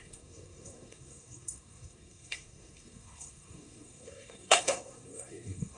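Hot oil with a pinch of hing in a kadhai, crackling faintly with scattered small ticks. A little past four seconds in, a metal utensil clatters against the pan, the loudest sound.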